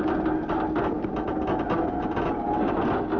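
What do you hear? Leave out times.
Construction-site machinery clattering and knocking.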